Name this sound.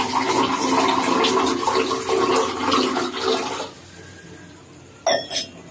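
pouring water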